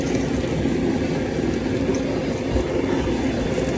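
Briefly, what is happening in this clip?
A steady, low mechanical hum from a motor runs unchanged throughout.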